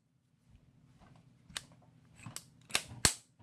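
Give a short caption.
Luger P.08 pistol's steel parts clicking and snapping into place as the pistol is reassembled after a field strip: a series of about six sharp metal clicks.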